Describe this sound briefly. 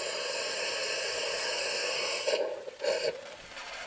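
A hose spray lance hissing as it washes down a traction engine's rear wheel.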